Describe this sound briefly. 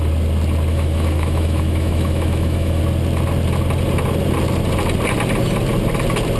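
Truck engine running while driving, heard from inside the cab: a steady low drone with road noise.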